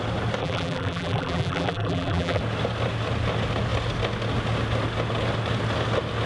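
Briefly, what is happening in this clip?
John Deere 6125R tractor running as it pushes snow with a V-plow.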